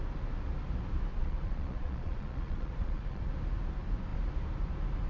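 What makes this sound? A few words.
ship engine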